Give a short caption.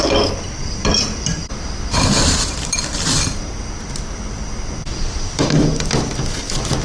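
Kitchen food-preparation sounds: scattered knocks and scraping of utensils against bowls, including a spoon stirring a chilli sauce.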